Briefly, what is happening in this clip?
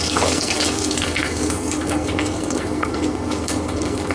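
Hot oil sizzling and crackling around a breaded potato-cheese finger shallow-frying in a frying pan.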